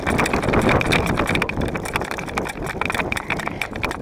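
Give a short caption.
Mountain bike riding down a snow-covered trail.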